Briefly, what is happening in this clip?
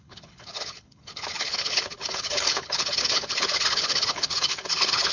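Hacksaw cutting through a steel wire set in concrete: rasping back-and-forth strokes in three spells, with pauses between them.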